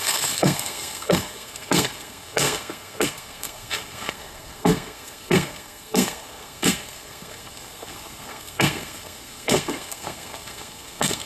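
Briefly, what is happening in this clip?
Dry dead wood cracking and snapping as firewood is broken from a fallen tree.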